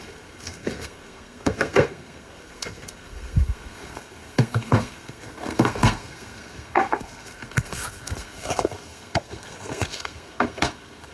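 A deck of oracle cards being handled and shuffled: scattered sharp snaps and taps of card stock, some in quick clusters, the loudest about midway.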